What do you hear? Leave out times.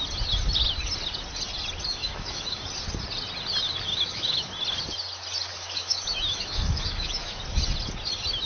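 Dense, continuous chirping of many birds, with soft low thumps scattered through it.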